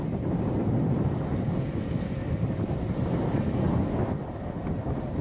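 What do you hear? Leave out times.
Wind buffeting an outdoor microphone.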